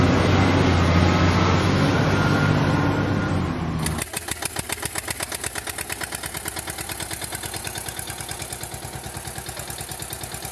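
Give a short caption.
Heavy diesel truck engine sound, switching abruptly back and forth between revving with a rising pitch and a steady, rhythmic chugging idle.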